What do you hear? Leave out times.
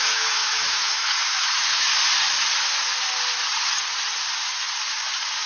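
Steady hiss with the low end cut away, and a few faint light clicks scattered through it.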